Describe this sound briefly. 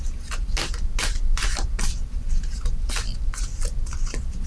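A deck of tarot cards being shuffled in the hands.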